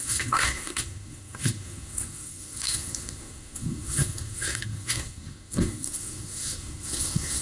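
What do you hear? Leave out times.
Plastic binder sheets and a ring binder being handled and flipped shut: irregular crinkling and crackling rustles.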